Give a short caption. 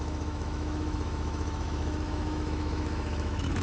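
Small engine of a stand-on mini tracked skid steer running at high revs, with sharp metal knocks and clanks from the machine and its bucket.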